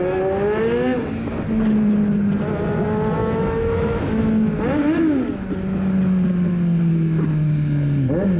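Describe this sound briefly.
Kawasaki Z900's inline-four engine breathing through a Race Fit aftermarket exhaust while ridden in traffic. Its pitch rises as the throttle opens and drops back when it closes, over and over, with a few sharp quick rev blips.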